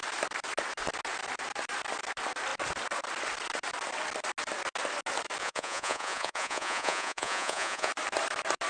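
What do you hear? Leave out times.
A large crowd applauding.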